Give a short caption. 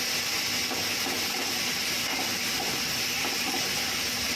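Korean-style marinated beef slices and spring onions sizzling steadily in a hot frying pan, with a few sharp clicks of the cooking utensils against the pan as the meat is turned.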